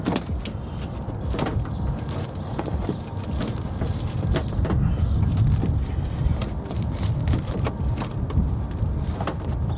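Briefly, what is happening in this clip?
Clear plastic wrap crinkling and crackling as it is handled around a car headlight, in scattered sharp crackles, over a steady low rumble.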